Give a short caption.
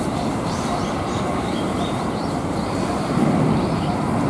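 Outdoor ambience.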